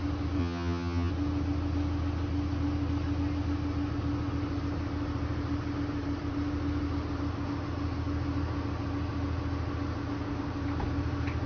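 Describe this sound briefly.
An engine running at a steady speed: a deep, even rumble with a constant hum above it that does not change.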